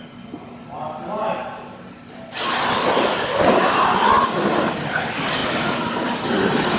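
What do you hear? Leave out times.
Radio-controlled monster trucks launching and racing down a concrete track.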